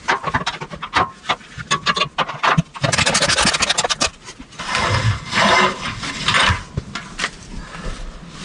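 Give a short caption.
Ratchet tie-down straps and their metal hooks being worked on a utility trailer: irregular clicks, clinks and rattles.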